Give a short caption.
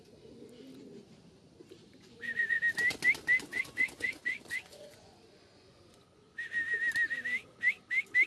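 Pigeons cooing low in the background.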